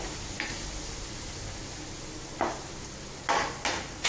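Diced paneer, capsicum and tomato sizzling with spices in oil in a nonstick pan while a spatula stirs them. There are a few sharp scrapes of the spatula against the pan, three of them close together near the end.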